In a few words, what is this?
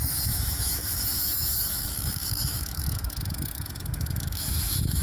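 fishing reel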